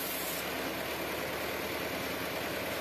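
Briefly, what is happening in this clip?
Sawmill running steadily, its saw cutting through a teak log as the carriage is pushed along.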